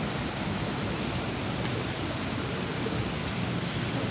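Steady wash of water noise, an even hiss with no breaks or distinct events.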